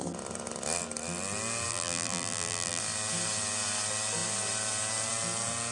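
Gas-powered ice auger's small engine revving up about half a second in, then running at steady high speed as the auger bores a hole through lake ice.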